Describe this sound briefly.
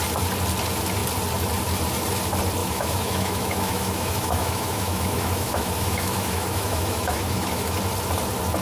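Shallots, garlic and red chillies sizzling in hot oil in a nonstick frying pan, stirred with a wooden spatula, with scattered light ticks.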